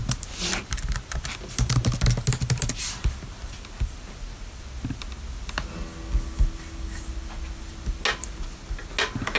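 Typing on a computer keyboard: a quick run of key clicks in the first three seconds, then a few scattered taps.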